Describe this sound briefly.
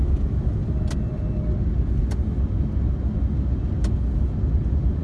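Road and engine noise inside a moving car's cabin, a steady low rumble.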